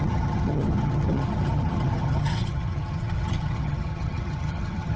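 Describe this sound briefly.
RV engine running as the vehicle pulls away and drives on, its low drone swelling and easing several times with the throttle.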